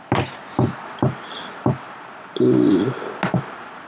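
A run of sharp single clicks, four in the first two seconds and one more about three and a half seconds in, from a computer mouse being clicked close to the microphone. A short low hum of a voice comes between them.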